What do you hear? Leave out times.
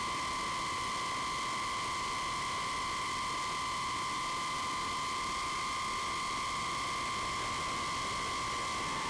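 Five-inch FPV quadcopter's brushless motors (Hyperlite 2405 2522kv) and three-blade props, heard from the onboard camera: a loud, steady high whine over a heavy rushing hiss of prop wash and wind.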